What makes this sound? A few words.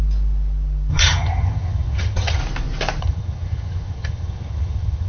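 torque wrench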